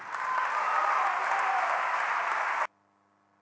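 Audience applause after a point, swelling about half a second in and cut off abruptly near the end.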